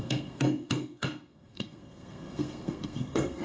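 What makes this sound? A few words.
wrench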